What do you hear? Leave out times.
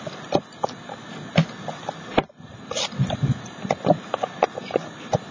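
Hands pressing and patting glued paper cutouts down onto a canvas.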